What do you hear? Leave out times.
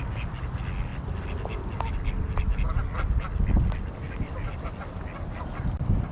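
A flock of mallard ducks quacking and chattering, many short calls overlapping throughout.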